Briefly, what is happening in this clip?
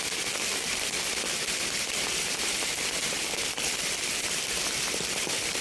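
Steady rain with many close drops tapping irregularly on a surface.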